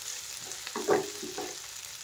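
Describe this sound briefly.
Onions and diced potatoes sizzling in oil in a granite-coated frying pan, stirred with a wooden spatula that scrapes and knocks against the pan again and again.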